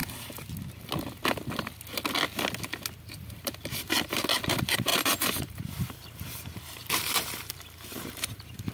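Wheat seed being scooped and poured into a woven plastic sack: irregular bursts of grain pattering and the sack rustling, with scraping.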